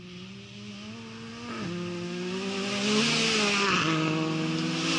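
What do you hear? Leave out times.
Side-by-side racing buggies passing at speed on a dirt track, their engines revving hard, the pitch rising and falling with each pass over a hiss of tyres on dirt.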